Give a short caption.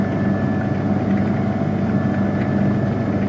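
Workshop machine's electric motor running with a steady hum.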